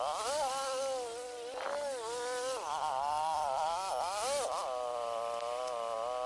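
Small engine buzzing at high revs, its pitch rising and falling again and again, climbing higher near the end.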